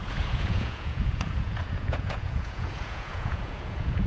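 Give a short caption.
Wind buffeting the microphone over surf washing onto the beach.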